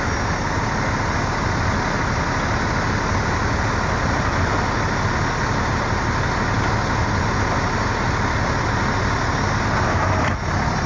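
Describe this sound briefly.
Fire engine running: a low engine rumble inside the cab with a couple of sharp knocks.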